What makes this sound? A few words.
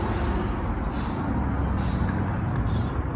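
spray bottle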